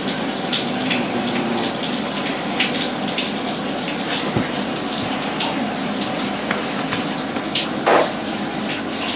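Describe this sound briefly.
A French bulldog licking and chewing at its bed, a steady run of wet smacking and clicking sounds.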